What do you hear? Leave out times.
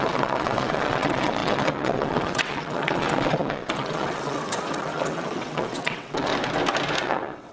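High-pressure hose winding back onto the auto-retracting reel of a wall-mounted electric pressure washer: a steady rattling, rubbing run with scattered clicks.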